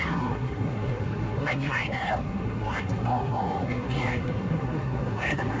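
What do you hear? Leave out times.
Steady road and engine rumble heard inside the cabin of a moving car, with a voice coming and going over it.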